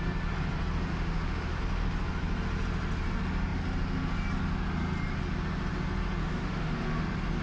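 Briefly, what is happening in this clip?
Massey Ferguson 2640 tractor's diesel engine running steadily under ploughing load with a four-furrow plough, heard from inside the cab.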